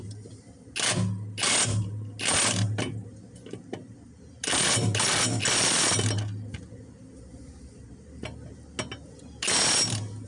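Ryobi cordless impact wrench hammering as it tightens a mower blade bolt: three short bursts, then a longer burst of nearly two seconds about halfway through.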